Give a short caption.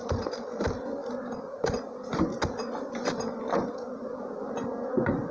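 A honeybee swarm buzzing steadily, disturbed in its nest inside a hard earthen termite mound.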